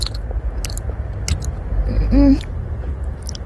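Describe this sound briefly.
Scattered small wet smacking and slurping mouth noises that imitate horses drinking.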